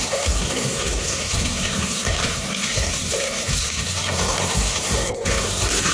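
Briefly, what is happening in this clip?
Food sizzling and frying in a hot pan while it is stirred, with frequent short scrapes and clicks of the utensil against the pan.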